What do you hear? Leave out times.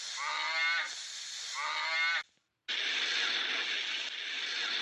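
Animal sounds in short clips cut one after another.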